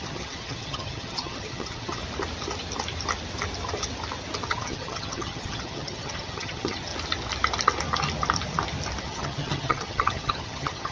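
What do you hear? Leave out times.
A fox eating egg from a bowl, lapping and chewing: faint, rapid wet clicks and smacks, a little louder now and then.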